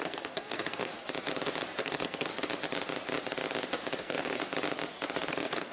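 Fireworks on a daytime fogueteiro balloon going off as a dense, continuous crackle of many small reports in rapid succession.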